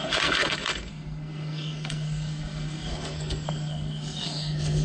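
A quick cluster of metallic clicks and rattles in the first second, then a few single clicks, as small metal throttle-linkage parts are handled at the throttle bodies, over a steady low hum.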